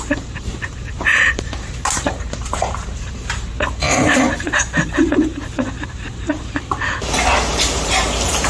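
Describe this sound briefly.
A young puppy held in someone's arms gives a few short cries, with small rustles and clicks between them.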